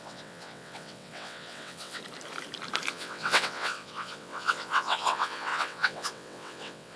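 An Appenzell Mountain Dog cross chewing a mouthful of raw meat: a quick run of crunching and clicking teeth starts about one and a half seconds in and stops near the end.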